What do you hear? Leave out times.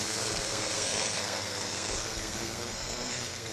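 Quadcopter drone's propellers buzzing in flight.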